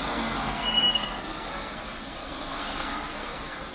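Steady car and street traffic noise heard from inside a car, an even hiss over a low hum, with a faint short high whistle twice.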